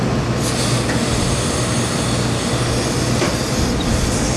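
Industrial hose-fed steam iron and pressing table in use: a steady low hum starts suddenly, with steam hissing from just under half a second in as the iron is pressed onto the wool trousers.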